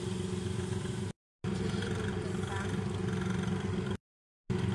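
Steady low motor hum with faint voices behind it, broken twice by short dead-silent gaps where video clips are joined.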